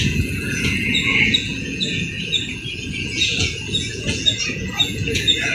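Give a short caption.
Indian Railways passenger coaches rolling past a station platform with a steady low rumble.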